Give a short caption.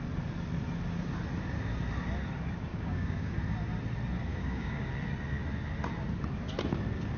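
Steady background rumble of traffic with indistinct distant voices, broken by a few isolated sharp knocks, typical of a tennis ball being struck or bounced on court.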